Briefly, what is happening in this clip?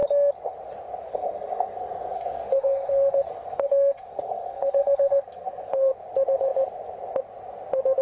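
Morse code (CW) received on a Hendricks PFR-3A QRP transceiver: keyed beeps, short and long, around 500–600 Hz over a narrow band of receiver hiss. The tone's pitch shifts a little between stretches as the signal changes.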